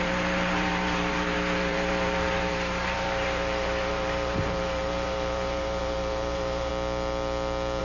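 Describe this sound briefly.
Steady electrical mains hum, a buzz with many overtones, from the sound system or recording chain.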